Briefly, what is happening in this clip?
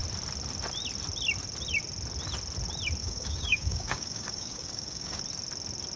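Steady high-pitched insect trill, with a run of thin, downward-slurring peeps from downy marsh harrier chicks begging in the nest.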